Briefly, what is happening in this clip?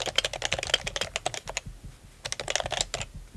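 Typing on a stock, non-silenced HHKB Professional 2 keyboard with Topre switches, a very clacky sound from the rapid keystrokes.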